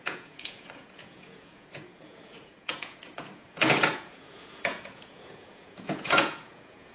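Thin metal memory shield on a laptop motherboard being pried off its clips and lifted away: a handful of short clicks and scrapes, the loudest about four seconds in.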